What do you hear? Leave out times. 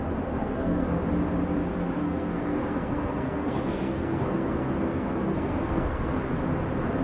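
Steady running noise of a moving vehicle heard from a roof-mounted camera: road and wind rumble.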